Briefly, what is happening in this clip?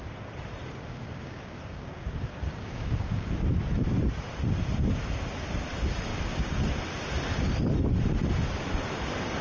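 Wind buffeting the microphone.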